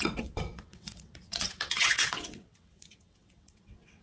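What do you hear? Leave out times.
A metal fork mashing a banana in a glass bowl, the tines clicking and scraping against the glass.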